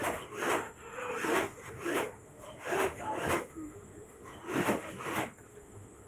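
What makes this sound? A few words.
fabric rubbing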